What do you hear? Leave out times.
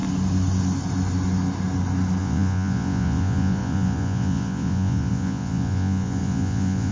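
Kubota rice combine harvester's engine running steadily under load while it harvests, a low even drone.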